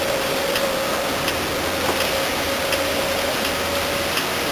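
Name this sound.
camcorder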